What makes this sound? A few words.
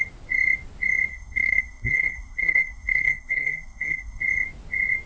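cricket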